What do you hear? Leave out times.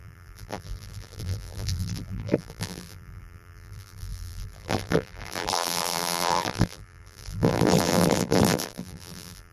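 TIG welding a steel roof insert.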